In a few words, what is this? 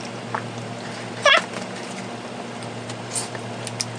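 cat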